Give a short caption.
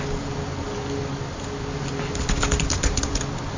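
Typing on a computer keyboard.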